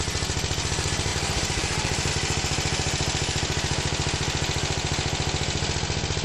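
Engine sound of a miniature remote-control hand tractor: a steady, fast, even chugging like a small diesel engine at idle.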